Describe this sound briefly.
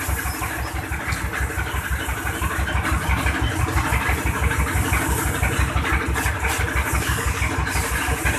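Massey Ferguson 260 tractor's diesel engine idling steadily, a regular low chugging pulse.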